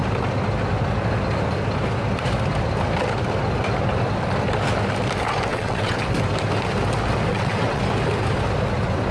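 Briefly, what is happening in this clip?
Crane truck's engine running steadily while its grapple works at a fire-damaged barn wall.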